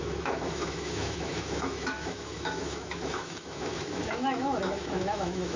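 Chopped onions frying in hot oil in a stainless steel kadai, sizzling steadily, with scattered clicks and scrapes of a metal slotted spatula stirring them against the pan.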